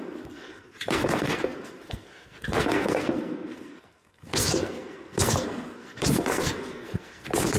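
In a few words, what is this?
punching pad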